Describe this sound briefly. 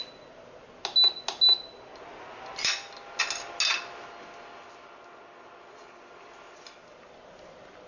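Touch controls of a portable induction cooktop beeping four short high beeps, among soft clicks of button presses, as it is switched on and set to medium heat.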